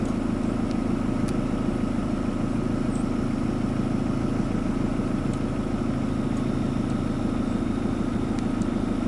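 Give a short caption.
Vehicle engine idling steadily: a continuous, even low hum with a faint higher whine above it.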